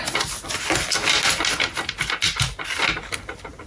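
A thick stack of paper banknotes (five-dollar bills) being gathered, rustled and squared in the hands: an irregular run of soft flicks and taps.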